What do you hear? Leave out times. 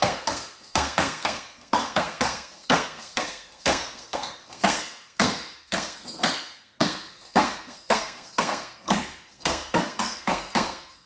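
Clogging shoe taps striking a hard tile floor in quick, rhythmic clicking steps.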